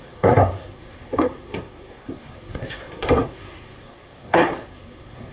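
Metal paint tins being handled on the wooden shelves of a storage cabinet: a series of short knocks and clatters, the sharpest and loudest about four seconds in.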